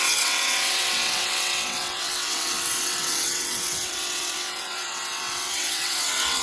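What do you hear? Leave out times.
Oster PowerPro cordless horse clipper running with a faint, steady buzz as it clips the short hair on a horse's muzzle and jaw.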